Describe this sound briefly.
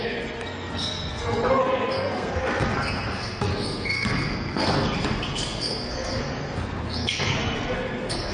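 Basketball game sounds in a gymnasium: a basketball bouncing on the hardwood floor amid players' shouts and calls, echoing in the large hall.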